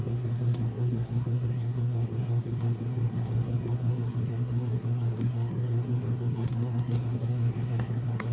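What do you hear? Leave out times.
Steady low hum, with a few faint clicks and rustles of wires and a screwdriver being handled at a dishwasher's metal junction box as the ground wire is fastened under a screw.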